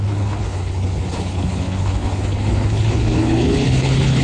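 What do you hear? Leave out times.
Off-road vehicle engine running.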